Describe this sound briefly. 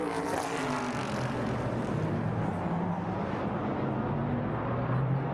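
GT and prototype race cars passing one after another at racing speed.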